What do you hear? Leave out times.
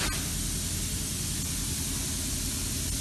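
Paint spray booth's ventilation fans running: a steady hiss of moving air over a low hum.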